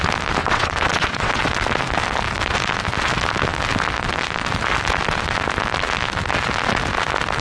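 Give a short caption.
Vinyl record surface noise from a record player: a steady crackle of many small pops and ticks, with a few louder pops scattered through it.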